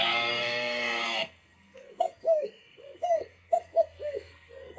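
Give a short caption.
A man imitating animal and bird calls with his voice.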